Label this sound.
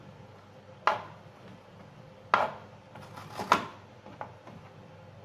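spoon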